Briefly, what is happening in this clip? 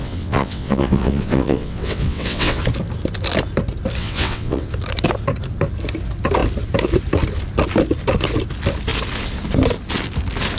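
Gloved hands handling kitchen prep gear at a steel sink and counter: scattered knocks and clicks of knives and utensils being set down, scraping, and the crinkle of paper towels and thin plastic cups, over a steady low room hum.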